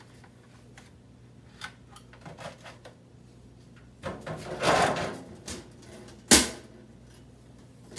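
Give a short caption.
Handling noise of an IKEA SOCKER mini greenhouse, its steel frame and clear plastic panels clacking and knocking as the roof panel is opened and plant pots are moved in and out, with rustling between.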